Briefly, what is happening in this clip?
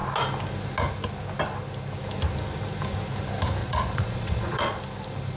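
Metal spoon mashing soft cooked pumpkin in a ceramic bowl, clinking sharply against the bowl about a dozen times at irregular intervals.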